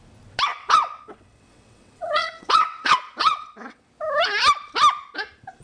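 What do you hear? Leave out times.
A puppy play-barking.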